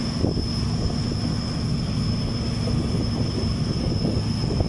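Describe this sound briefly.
Fishing boat's engine running steadily on a low drone.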